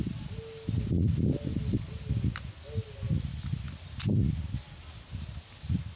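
An 8 mm Allen key turning a bolt into the drive shaft of a CAV rotary diesel injection pump, with low knocks and handling noise and two sharp metallic clicks, the louder one about three and a half seconds in.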